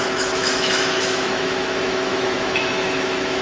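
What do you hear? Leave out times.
A CNC deep-hole drilling machine running: a steady mechanical hum with several held tones.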